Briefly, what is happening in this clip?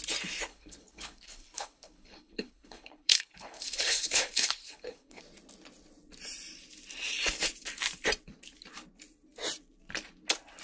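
Close-miked biting and chewing of crispy-skinned fried chicken: the crisp skin crackling and crunching and the meat tearing, in repeated bursts of crunches between quieter chewing.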